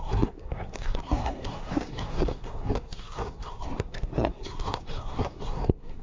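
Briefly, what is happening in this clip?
A person crunching and chewing a mouthful of shaved ice, in a dense, irregular run of crisp crunches.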